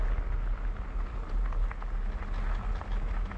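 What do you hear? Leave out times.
Wind rumbling on an action camera's microphone as a mountain bike rolls over loose gravel, its tyres crunching.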